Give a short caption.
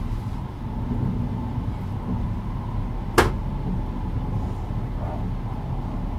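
Kintetsu 80000 series 'Hinotori' electric train running, heard from inside the car: a steady low rumble of wheels and running gear.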